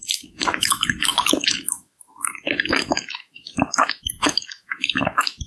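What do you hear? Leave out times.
Close-miked biting and chewing of a caramel ice cream bar: the frozen coating crackles and crunches in short clusters of clicks.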